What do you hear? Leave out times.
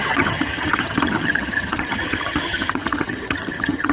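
Underwater sound of a scuba diver breathing through a regulator, heard through the camera housing: slow, repeating swells of breath.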